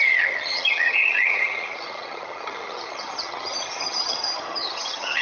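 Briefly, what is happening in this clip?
Common blackbird singing.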